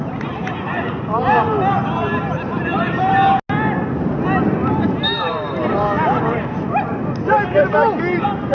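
Overlapping shouts and calls from players and touchline spectators at a football match, with a brief cut-out of all sound about a third of the way in.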